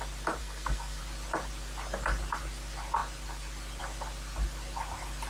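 Irregular clicks of a computer mouse and keyboard as diagram shapes are selected, copied and dragged, over a steady low electrical hum.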